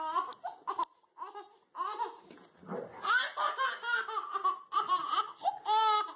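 A baby laughing hard in runs of quick, high-pitched giggles, with a short pause about a second in and a high squeal near the end.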